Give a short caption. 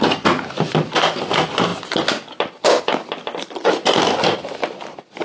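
Hands unsnapping the plastic latches of a Plano 3400 series dry box and lifting its lid.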